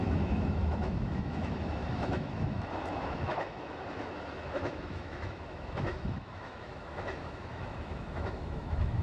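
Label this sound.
train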